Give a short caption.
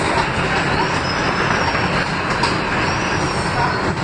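R160B subway car running along elevated track, heard from inside the car: a steady rumble of wheels on rails, with a faint high-pitched whine that rises and falls several times.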